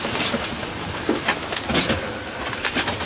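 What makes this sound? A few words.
knocks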